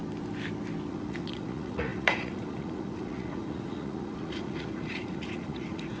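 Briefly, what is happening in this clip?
Serving spoon scooping into baked cauliflower mac and cheese in a stainless steel skillet: soft, squishy scraping sounds.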